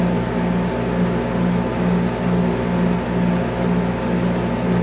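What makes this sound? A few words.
motor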